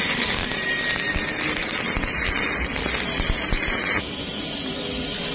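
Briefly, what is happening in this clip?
Stick welding arc crackling and sizzling steadily as a bead is laid in steel.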